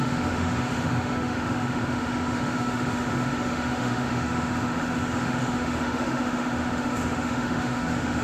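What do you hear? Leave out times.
An engine running steadily at one even pitch.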